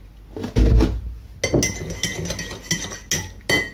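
A thump about a second in, then a metal teaspoon stirring tea in a ceramic mug, clinking repeatedly against the sides with short rings.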